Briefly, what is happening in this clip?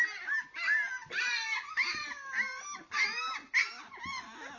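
Two-week-old Leonberger puppies crying: many short, high calls that bend up and down in pitch, overlapping in dense runs.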